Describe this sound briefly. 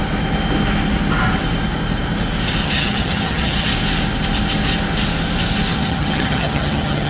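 Steady low engine rumble with a constant hum, typical of fire apparatus and emergency vehicles idling at a crash scene.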